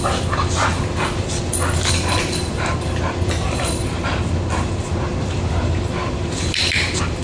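Pit bull-type dog panting as it moves about, with a steady low hum underneath; near the end, two sharp clicks in quick succession.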